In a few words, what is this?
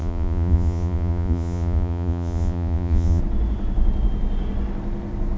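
whiteboard marker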